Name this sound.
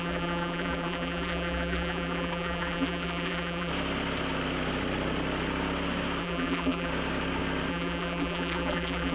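mower engine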